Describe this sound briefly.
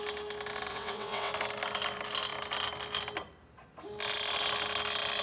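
Zenbot CNC machine running with its Hitachi (Metabo) router spindle giving a steady whine under a loud rattling, grinding mechanical noise.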